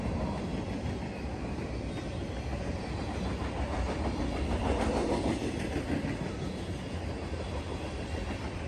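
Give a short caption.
Freight train's cars rolling past on the near track.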